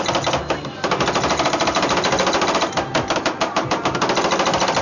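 Metal spatulas rapidly chopping and scraping ice cream on the cold steel plate of an iron-plate (rolled) ice cream stand: a fast, even clatter of many metal-on-metal strikes a second, with brief lulls about a second in and around three seconds in.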